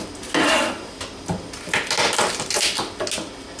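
Kitchen knife chopping garlic on a cutting board: a run of sharp, irregular knocks, the loudest about half a second in.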